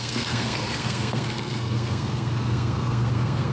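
Steady low hum with an even hiss from a gas stove heating a pot of rice and water.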